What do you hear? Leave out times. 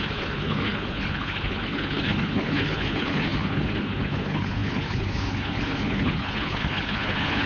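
Tractor engine running steadily close by, over a rushing haze of wind on the microphone.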